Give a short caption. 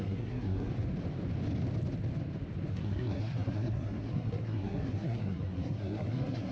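Strong wind buffeting the microphone in a steady low rumble, mixed with the wash of breaking surf.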